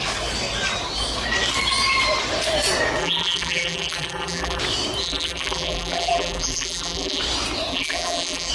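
Outdoor ambience of small birds chirping at scattered intervals over a steady low background hum.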